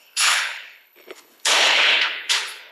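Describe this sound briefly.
Three pistol shots.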